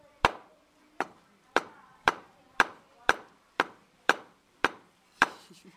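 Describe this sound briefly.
Coffee beans being pounded with a metal pestle in a wooden mortar.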